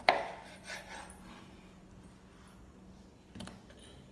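Kitchen knife slicing through a tomato and knocking on a plastic cutting board: one sharp knock just after the start, then a few fainter taps. A faint steady hum runs underneath.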